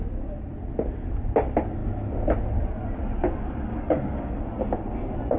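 High-heeled shoes clicking on a hard floor at a walking pace, about one or two steps a second, over a steady low rumble of room noise.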